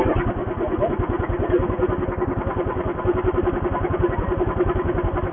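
Royal Enfield Thunderbird's single-cylinder four-stroke engine idling, with a steady, even beat.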